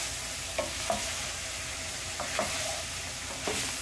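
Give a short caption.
Sliced bitter melon and ground beef sizzling in a frying pan while a wooden spatula stirs them, with irregular sharp knocks of the spatula against the pan.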